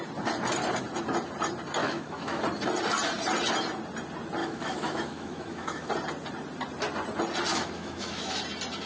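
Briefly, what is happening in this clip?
Excavator-mounted hydraulic breaker hammering concrete with a rapid, continuous pounding, the excavator's diesel engine running under it. The hammering swells louder in several stretches as the chisel bites into the dam's concrete wall.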